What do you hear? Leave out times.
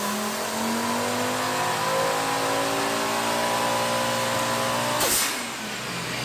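Turbocharged VW 07K 2.5-litre five-cylinder engine with a Garrett G25-660 turbo making a full-throttle dyno pull.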